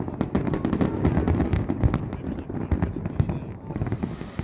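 Aerial fireworks bursting in quick succession, many overlapping sharp bangs and crackles, thinning out and getting quieter near the end.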